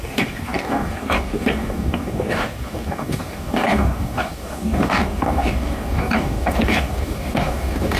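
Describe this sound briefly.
Class 108 diesel multiple unit moving slowly past, its underfloor diesel engines running with a steady low rumble while the wheels click over rail joints and pointwork.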